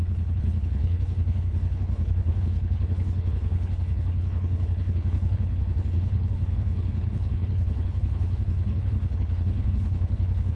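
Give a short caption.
Yamaha RMAX 1000 side-by-side's parallel-twin engine idling steadily while the buggy sits stopped.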